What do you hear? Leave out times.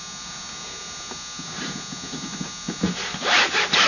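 Scratchy rubbing strokes on a fabric-covered aircraft wing as a reinforcing patch is worked and smoothed down by hand.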